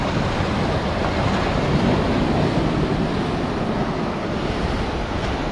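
Surf washing steadily onto a sandy beach, with wind buffeting the microphone.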